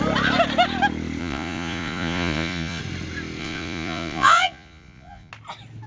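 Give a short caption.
Small motorbike engine running loud as the mini bike takes off, with excited whoops over it.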